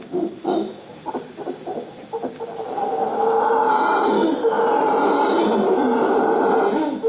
A howler monkey in the forest in Casitas Tenorio, Costa Rica, by the morning.